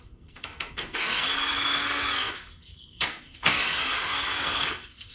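Cordless drill backing out screws from a plastic truck grille: two short runs of just over a second each, whirring up in pitch, holding steady, then winding down, with a sharp click between them.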